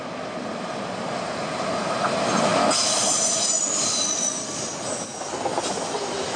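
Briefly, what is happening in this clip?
Freight train hauled by a GE-built DXR-class diesel-electric locomotive approaching and passing at speed.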